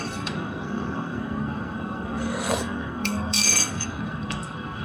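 Metal spoon and fork clinking against a ceramic plate while eating: a few light taps, then a louder ringing clink about three and a half seconds in.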